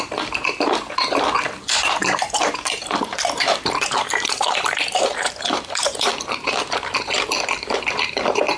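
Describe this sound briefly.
Close-miked wet chewing of a mouthful of food: a dense, unbroken run of sticky mouth clicks and smacks.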